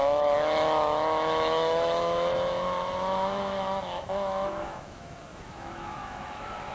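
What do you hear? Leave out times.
Rally car's engine at high revs passing on a gravel forest stage: it builds quickly with its pitch wavering through gear changes.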